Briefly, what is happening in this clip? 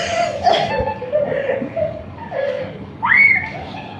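Two young girls shrieking and laughing.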